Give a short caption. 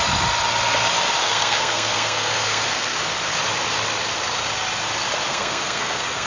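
Diesel engine of a 2009 International 7400 6x6 water truck running as it moves, under a loud hiss of water jetting from its spray heads onto the ground.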